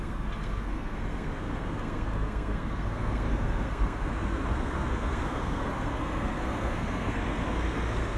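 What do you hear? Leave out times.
Road traffic noise.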